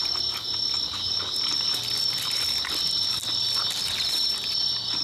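Steady high-pitched chorus of night insects chirping, with scattered faint clicks and smacks of eating.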